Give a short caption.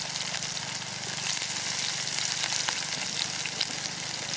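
Green chillies, onions and capsicum sizzling and spitting in hot oil in an aluminium pot: a dense crackling hiss that swells at moments as more vegetables go in.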